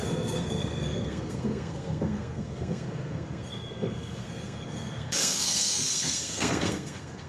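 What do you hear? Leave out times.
The interior of a MAZ-105 articulated city bus under way.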